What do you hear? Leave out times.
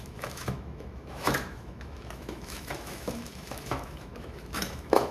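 Cardboard box inserts and plastic packaging being handled by hand.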